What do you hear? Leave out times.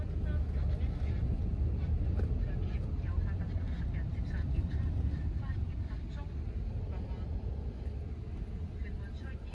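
Taxi cabin noise heard from the back seat while the car is under way.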